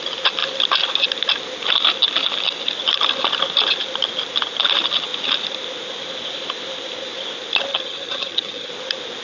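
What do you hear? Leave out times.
Underwater sound picked up by a GoFish Cam fishing camera on the line.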